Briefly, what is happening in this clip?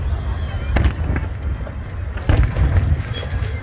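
Fireworks show.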